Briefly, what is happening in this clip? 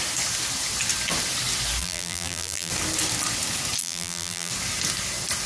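Bacon frying in a nonstick skillet on a gas camp stove: a steady sizzle with scattered crackling pops, and metal tongs clicking and scraping in the pan.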